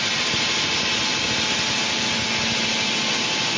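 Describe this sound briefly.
Concrete wall saw running steadily with a loud, even whine and grinding noise.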